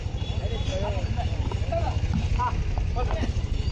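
Volleyball rally on an outdoor court over a steady low rumble, with short shouts from players and onlookers. A single sharp smack of the ball being struck comes a little past the middle.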